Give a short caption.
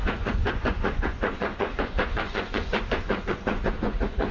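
A steam-hauled train passing.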